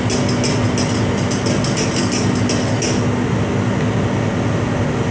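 Wire balloon whisk clinking against the sides of a stainless steel saucepan as sugar and water are stirred together to dissolve for macaron syrup; the quick ticks stop about three seconds in when the whisk is lifted out. A steady fan hum runs underneath.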